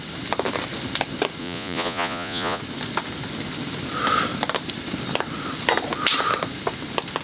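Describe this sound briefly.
Food sizzling over a campfire, with scattered sharp clicks and brief clinks of metal cookware and utensils.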